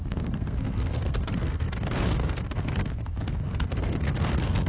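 Wind buffeting the microphone of a phone filming from a car moving at highway speed, a rough, uneven rush with a heavy low rumble of road noise under it.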